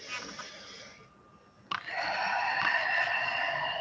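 A woman breathing in time with a rotating stretch. A soft inhale comes in the first second. After a click about two seconds in, a longer, louder open-mouth exhale follows as she leans forward.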